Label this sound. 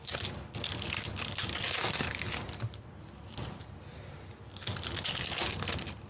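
card pack wrapper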